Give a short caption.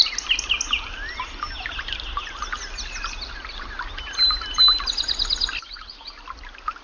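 Birds chirping and trilling over a soft steady hiss.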